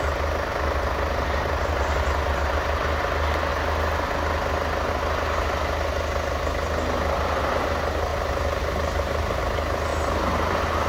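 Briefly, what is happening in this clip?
A vehicle engine idling steadily as a low rumble.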